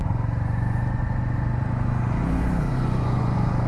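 Motorcycle engine running unevenly, revving up briefly about two and a half seconds in and dropping back. The bike keeps stalling, and the rider suspects the carburettor needs cleaning.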